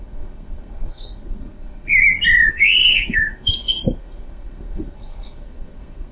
Field-recording of a blackbird in my garden in the morning. Recorded with a Zoom H5 and post-processed with Audacity.